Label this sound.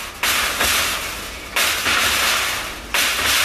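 banging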